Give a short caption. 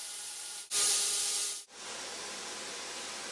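TracFOG PTO-driven fogger running steadily, a dense hiss of spraying fog over the tractor's engine.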